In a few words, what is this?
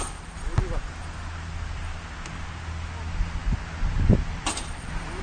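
basketball hoop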